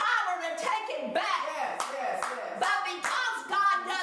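Several sharp hand claps, irregularly spaced, over a woman's voice exclaiming or half-singing.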